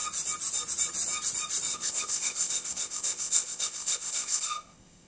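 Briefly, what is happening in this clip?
Steel tanto blade ground back and forth on a wet whetstone in rapid short strokes, shaping the yokote and kissaki.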